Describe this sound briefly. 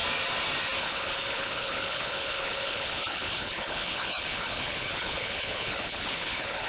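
DeWalt chop saw (miter saw) running and cutting through wood.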